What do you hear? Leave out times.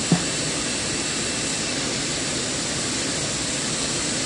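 Steady rush of a shallow stream flowing past.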